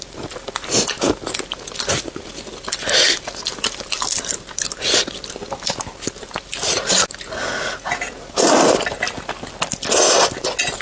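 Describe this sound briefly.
Close-miked eating: wet chewing and crunching.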